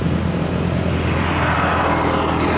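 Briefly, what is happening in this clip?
Road traffic.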